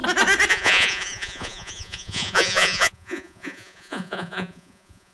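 A man laughing hard in repeated bursts, tailing off into quieter chuckles over the last couple of seconds.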